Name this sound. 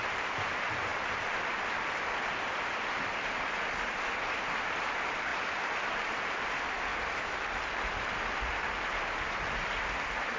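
audience applause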